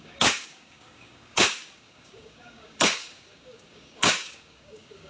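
Hunting Master AR6K .22 PCP air rifle firing four sharp shots about a second apart, with a fifth right at the end. Its revolver magazine is fired straight from the trigger, without cocking first, which the owner says gives a weaker shot than when it is cocked.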